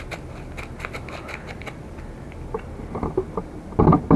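A small foil yeast packet being shaken and flicked over a fermenting pail, giving faint, rapid crinkly ticks, about four a second, as the dry wine yeast is sprinkled on. About four seconds in come several loud knocks and clunks of handling.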